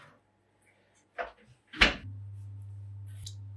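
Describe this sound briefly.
Metal muffin tin and oven door being handled: a few clattering scrapes.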